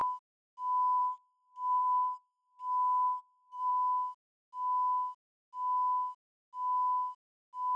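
Countdown beeps: a steady, pure high tone, each beep about two-thirds of a second long, repeating once a second with silence between, nine times, one for each number of the count.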